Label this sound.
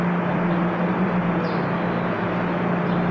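hand tool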